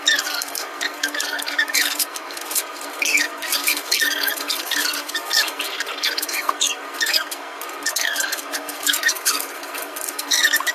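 Felt-tip markers squeaking on paper in many short, quick chirps that fall in pitch, with sheets of paper being handled and rustled.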